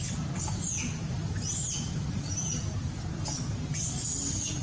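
A young long-tailed macaque giving a series of about six short, high-pitched squeaks, some arching up and down in pitch, the last one longer, over a steady low rumble.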